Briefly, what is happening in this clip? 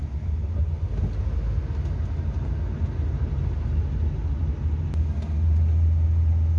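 Hillman Super Minx's four-cylinder engine running at road speed, heard from inside the cabin with the windows down: a steady low rumble mixed with tyre and wind noise, rising and easing a little as the car drives on.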